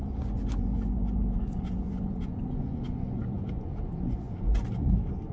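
Steady low hum of a car idling, heard inside the cabin. Faint clicks of plastic forks on takeout containers and eating sounds come over it, with a couple of soft low thumps near the end.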